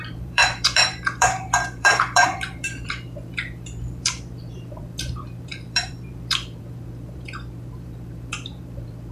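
Eating sounds: short sharp clicks of a metal fork against a ceramic bowl and of chewing, a quick run of them about half a second in, then single clicks every second or so.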